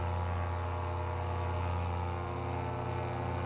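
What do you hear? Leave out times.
Paramotor engine and propeller on the pilot's back running close to the microphone.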